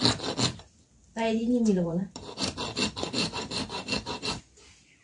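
A short voice sound about one and a half seconds in, followed by about two seconds of quick, close rubbing strokes.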